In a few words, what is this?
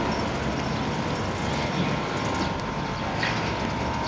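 machinery hum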